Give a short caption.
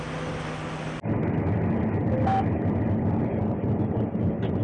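Heavy diesel engine noise running steadily.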